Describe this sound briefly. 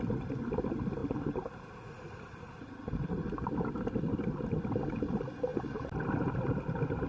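Scuba diver breathing through a regulator underwater: a short hiss on each inhale.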